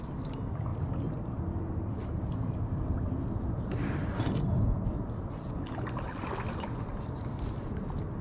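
Kayak paddling: water splashing and gurgling with the paddle strokes, over a steady low rumble, with louder splashes about halfway through and again a little later.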